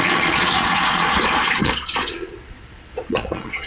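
Water running from a tap to wet the shaving lather, stopping about two seconds in with a knock. A few faint scrapes follow.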